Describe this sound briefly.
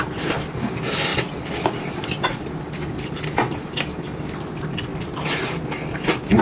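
Tableware handled during a meal.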